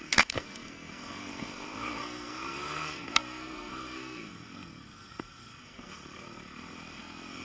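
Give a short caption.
Yamaha YZ250F four-stroke dirt bike engine revving up and backing off again and again while riding.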